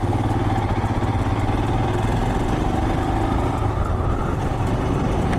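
Motorcycle engine running steadily while the bike is ridden along the road, with a continuous rush of road and wind noise.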